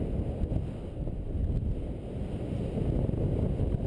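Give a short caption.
Wind from the airflow of a paraglider in flight buffeting the camera's microphone.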